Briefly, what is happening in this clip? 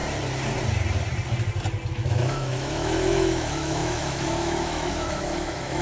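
Polaris RZR 1000 side-by-side's engine revving hard as it churns through a muddy water pit, with mud and water spraying from the tyres.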